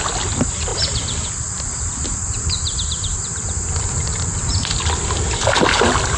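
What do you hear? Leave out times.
A hooked trout splashing and thrashing at the water's surface as it is reeled in.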